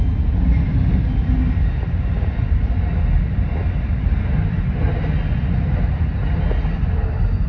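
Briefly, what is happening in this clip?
Amtrak passenger train cars passing at speed.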